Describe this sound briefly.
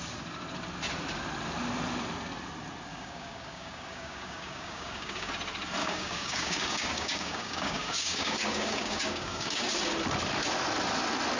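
Automated side-loading garbage truck: its diesel engine runs and rises in pitch as it pulls away, with short air-brake hisses as it stops along the kerb.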